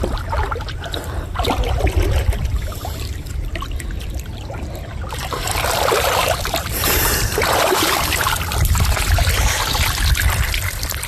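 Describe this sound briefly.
Lake water sloshing and splashing at the shore.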